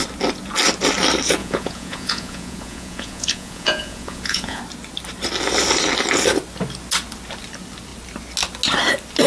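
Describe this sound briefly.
A person eating close to the microphone: chewing and mouth clicks throughout.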